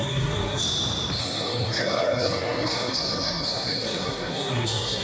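Indoor basketball game: sneakers squeaking repeatedly on the court in short high chirps, with a ball bouncing and players' voices.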